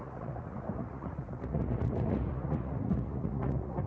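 Thunderstorm: a continuous low rumble of thunder with rain, starting abruptly.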